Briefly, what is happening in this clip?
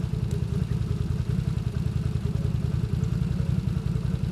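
Can-Am Renegade ATV engine idling steadily through its custom-built exhaust pipe, a constant low pulsing rumble.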